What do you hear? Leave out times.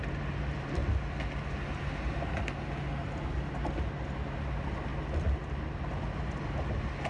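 Steady road noise inside a car's cabin at highway speed: tyre and engine hum with a steady low drone.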